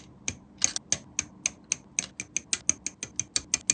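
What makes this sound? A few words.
clicking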